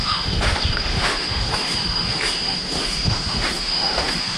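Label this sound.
footsteps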